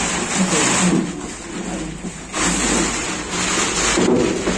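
Rustling and scraping of a TV's plastic wrap, packing sheet and cardboard as the set is handled and lifted out of its packing, in two long stretches, with a brief bump near the end.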